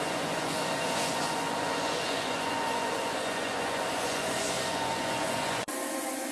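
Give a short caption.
Walk-behind drum floor sander running, sanding old parquet flooring.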